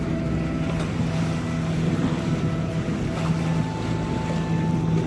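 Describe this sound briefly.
Sailing catamaran motor-sailing on one engine: a steady engine hum under wind on the microphone and the rush of water along the hull.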